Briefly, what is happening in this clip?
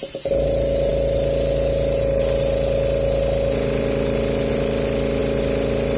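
Airbrush blowing a steady stream of air over wet acrylic pour paint, with the steady hum of its air compressor motor.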